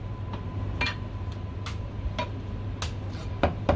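Chinese cleaver chopping roast goose on a chopping block: a series of sharp, irregular knocks that come closer together near the end.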